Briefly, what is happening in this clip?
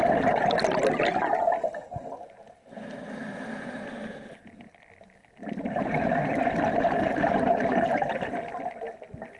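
Scuba diver breathing through a regulator underwater.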